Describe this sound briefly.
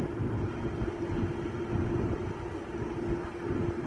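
Car driving along a road, heard as a steady deep rumble of road and engine noise.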